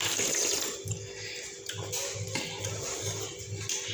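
Loud slurping of noodles sucked straight from a plate, a hissing rush lasting about a second and a half.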